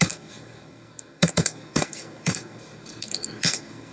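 Computer keyboard keys clicking as a command line is typed and edited: about half a dozen separate keystrokes at an uneven pace, with the last one near the end as the command is entered.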